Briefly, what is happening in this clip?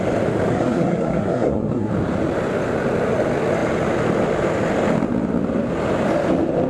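Steady wind rush on an action camera's microphone while riding through city traffic, mixed with the engines of the motorcycles, jeepneys and cars close around.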